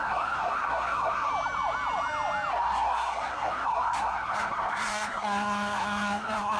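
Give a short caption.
Several fire truck sirens sounding at once, overlapping fast yelping warbles and slow wails. One siren winds slowly down in pitch across the whole stretch.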